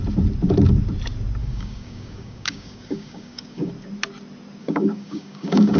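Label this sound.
wind and water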